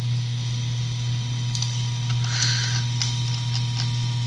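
A steady low electrical hum, with a few faint, scattered clicks of a computer mouse.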